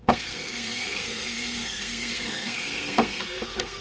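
Small cordless electric screwdriver running, with a steady whir and a wavering high whine, backing out the screw that holds a 3D printer's filament sensor. It starts abruptly, runs for about three seconds, then carries on more quietly near the end.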